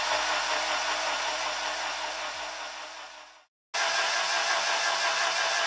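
Starter motor cranking a Honda K24 engine over without it firing, to build oil pressure: a steady whirring that fades and drops out a little before four seconds in, then comes back at full level.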